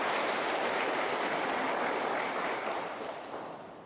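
Audience applauding, a dense steady clapping that dies away over the last second or so.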